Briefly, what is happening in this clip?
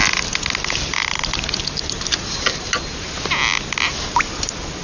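A small dace being landed on a float rod and handled.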